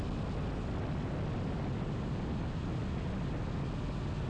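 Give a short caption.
Heavy wind rush on the motorcycle-mounted camera at highway speed, over the running note of a Honda NT1100's parallel-twin engine.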